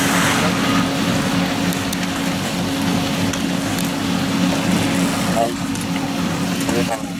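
Steady low machine hum under a noisy outdoor hiss, with a few brief distant voices; the sound drops out for an instant at the very start.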